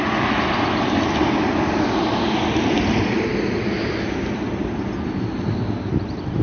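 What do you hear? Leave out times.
A car driving past on the road.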